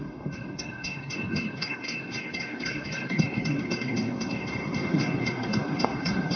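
Railroad crossing warning bell ringing in rapid, even strikes, about five a second, starting about half a second in, while the crossing signals flash and the gates rise.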